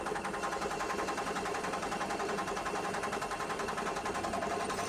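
Electric drill with an 8 mm bit boring a hole through knife handle scales, running steadily with a fast, even pulse.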